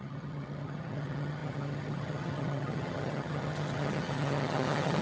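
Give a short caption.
A lashup of diesel-electric freight locomotives approaching and passing close by. Their engines run with a steady low hum that grows steadily louder, and wheel and rail noise builds as the lead units come alongside.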